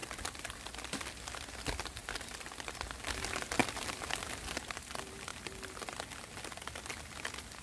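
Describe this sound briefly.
Spring rain falling on grass, leaf litter and plants: a steady hiss with scattered sharp ticks of single drops striking close by.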